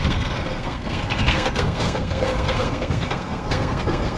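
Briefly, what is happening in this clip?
Fowler BB steam ploughing engine running, a steady mechanical clatter with irregular knocks from its motion work.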